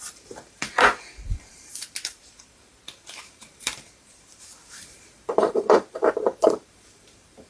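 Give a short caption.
Trading cards and their pack wrappers being handled: scattered brief scraping, rustling and sliding noises.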